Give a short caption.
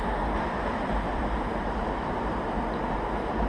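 Log flume ride heard from the boat: a steady rumble of the lift conveyor and running water as the log climbs and floats along the channel.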